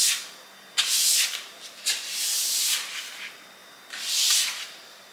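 Broom bristles swishing across a wooden floor in four separate strokes, sweeping dust toward a dustpan; the third stroke is the longest.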